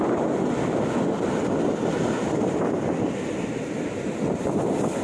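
Rough surf breaking and churning onto the shore: a steady, loud rush of water.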